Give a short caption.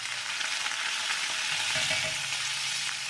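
Curry leaves sizzling and spluttering steadily in hot coconut oil with mustard seeds, urad dal and dried red chillies in a kadai: the tempering stage of a South Indian stir-fry. A wooden spatula stirs them through the oil.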